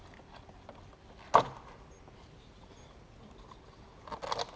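Hands working the rubber intake hose and its clamp loose on an engine that is off. There is one sharp click about one and a half seconds in, then a short run of rustling knocks near the end as the hose is handled.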